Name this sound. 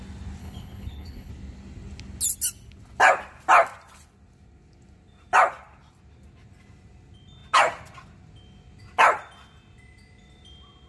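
dog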